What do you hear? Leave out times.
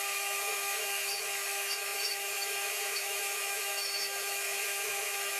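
CNC router spindle, an ELTE three-phase motor, running with a steady high-pitched whine while a small bit engraves a wooden block.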